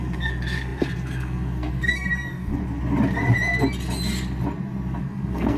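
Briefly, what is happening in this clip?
Yanmar excavator's diesel engine running steadily under hydraulic load while its bucket and grapple handle large stones, with repeated knocks and scrapes of rock on steel.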